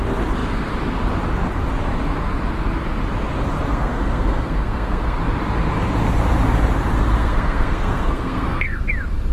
yokohama, harbour park, traffic sign
Traffic on the street in the evening.
The bird like sound of two traffic signs followed by a warning sign. Unfortunately a windy day.
international city scapes - topographic field recordings and social ambiences